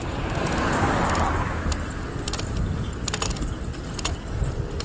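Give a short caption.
A bicycle rolling along, its parts rattling and jangling with irregular clicks over bumps in the pavement, over a low rumble of tyres and wind.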